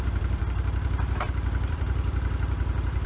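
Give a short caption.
Engine of a homebuilt bandsaw sawmill running steadily, with a few short sharp knocks over it.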